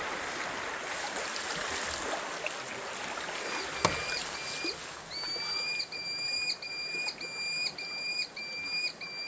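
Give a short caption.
Canoe on open lake water: paddle strokes and small splashes against the hull.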